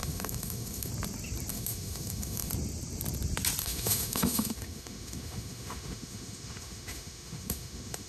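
Wood fire crackling with scattered sharp pops. A few knocks come about three and a half seconds in, and near the end a quick run of clinks with a ringing tone as the aluminium pot's lid is set in place.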